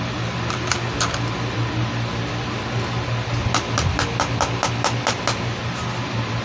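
Fingernails tapping on a hard plastic compact case: a few faint taps, then a quick run of about nine sharp taps, about five a second, over a steady low hum.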